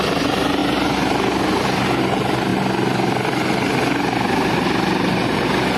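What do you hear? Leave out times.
Helicopter sitting on a landing pad with its turbine running and rotor blades turning, a steady, loud whine and rotor beat.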